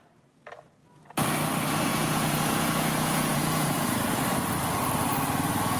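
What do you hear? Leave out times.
A few faint short knocks.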